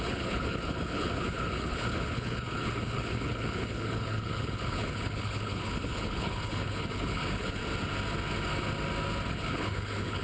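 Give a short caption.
Motorcycle engine running at town speed.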